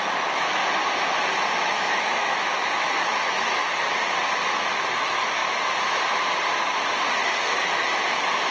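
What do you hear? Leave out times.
Steady, loud roar of several 6.5 hp rental kart engines racing around an indoor kart hall, blurred together by the hall's echo so that no single engine stands out.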